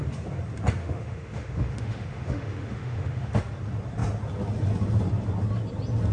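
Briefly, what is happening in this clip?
Small rail cart running along a narrow-gauge track: a steady low rumble.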